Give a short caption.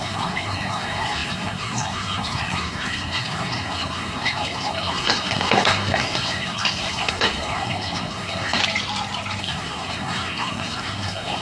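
Betta fish splashing at the water surface in plastic cups.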